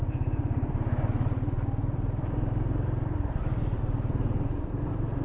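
Motorcycle engine running steadily under way, its firing pulses even, with road and wind noise over it.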